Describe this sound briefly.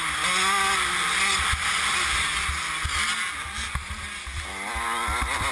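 Motocross bike engine revving hard, its pitch climbing and dropping again and again as the rider accelerates, shifts and brakes, with heavy wind buffeting on the helmet-camera microphone.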